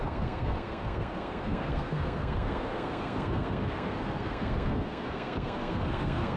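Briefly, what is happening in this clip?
Fast river water rushing and splashing around a wildwater racing kayak running rapids, with wind buffeting the microphone.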